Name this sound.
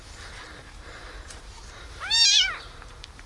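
kitten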